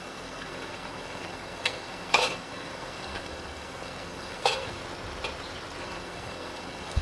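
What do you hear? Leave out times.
Chicken curry sizzling steadily in a pot on a gas stove as chunks of raw potato are dropped into it.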